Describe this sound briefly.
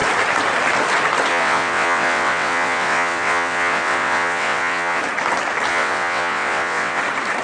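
Audience applauding: a large crowd clapping steadily, starting suddenly and holding throughout.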